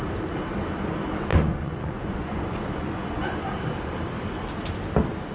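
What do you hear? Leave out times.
Aerial fireworks shells bursting in the distance.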